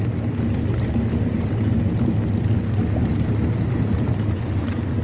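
The 75-horsepower outboard motor of an open fibreglass speedboat running steadily with a low drone, with water hiss and scattered ticks of light rain over it.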